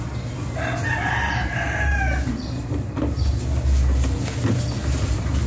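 A rooster crowing once, one crow of about two seconds starting about a second in, over a steady low hum. Two sharp clicks come later, near the end.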